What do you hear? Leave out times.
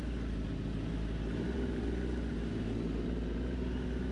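Superbike engine heard from the rider's seat: the revs rise briefly.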